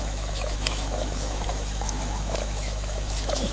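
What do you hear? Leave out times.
A pit bull-type dog licking and mouthing at a plastic tongue-cleaning brush smeared with a meaty gel: irregular wet smacks, slurps and mouth clicks.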